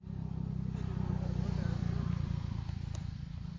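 Wind buffeting the microphone: a loud, irregular low rumble, easing slightly near the end, with faint voices underneath.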